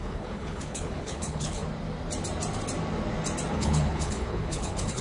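Grooming scissors snipping through a Labrador's coat: faint, crisp cuts in quick little runs, about one run a second.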